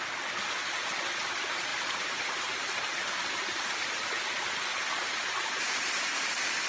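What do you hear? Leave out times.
Small waterfall cascading over rock ledges: a steady rush and splash of falling water.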